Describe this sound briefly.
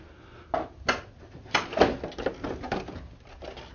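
The plastic top cover of an HP Designjet 500 plotter being lined up on its clips and snapped into place: a string of plastic knocks and clicks.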